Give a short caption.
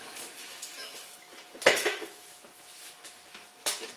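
A heavy rock being pulled by a strap across a concrete floor.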